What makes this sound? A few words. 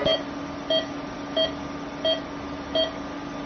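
medical beeper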